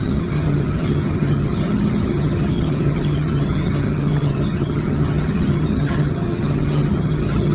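Outdoor background: a steady low rumble with faint, short high bird chirps scattered through it.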